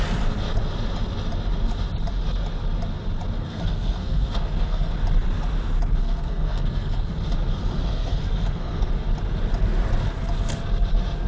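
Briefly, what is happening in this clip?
Car driving at low town speed, heard from inside the cabin: a steady low rumble of engine and tyre noise.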